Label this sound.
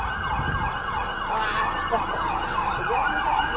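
siren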